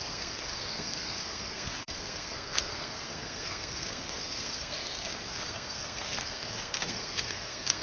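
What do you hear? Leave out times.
Steady high-pitched insect chorus.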